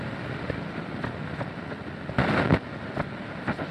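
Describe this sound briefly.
Shortwave radio being tuned between stations: a steady hiss of static with crackles and clicks.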